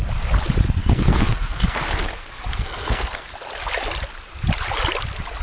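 Wind buffeting the microphone, with shallow seawater sloshing and splashing in irregular bursts as someone wades and puts a hand into the water.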